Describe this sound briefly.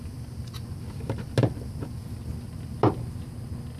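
Small hard clicks and knocks of a plastic project box and small parts being handled on a workbench.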